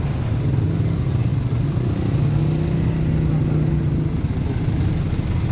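Busy street traffic with vehicle engines running close by, one engine's steady hum standing out from about one and a half to three and a half seconds in.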